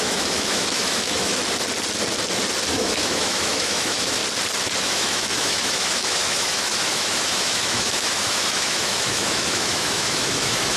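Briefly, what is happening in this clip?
Steady rain falling, an even hiss of drops on leaves and ground.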